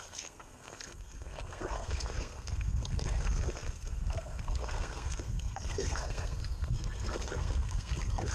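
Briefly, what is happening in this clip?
Kayak paddle strokes: small splashes and water dripping off the blades beside an inflatable kayak.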